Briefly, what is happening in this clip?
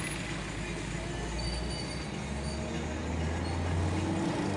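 Traffic and road noise heard from inside a moving car.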